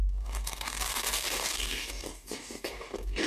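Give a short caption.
Close-miked crunching and chewing of crispy fried chicken and a breaded cheese stick: crackly bites come in several loud bunches, with quieter chewing between.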